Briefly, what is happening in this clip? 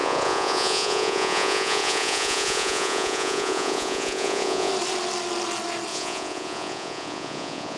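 A pack of stock cars racing around a short oval track, the engines running hard. The engine pitch rises and falls in long, slow swells, several times over.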